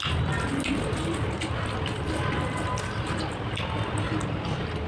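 Eating by hand: scattered small clicks and wet smacks of chewing and of fingers mixing rice on a steel plate, over a low steady hum.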